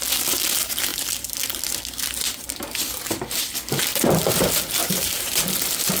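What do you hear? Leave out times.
Plastic wrapping crinkling and rustling as the photo printer is pulled out of its bag.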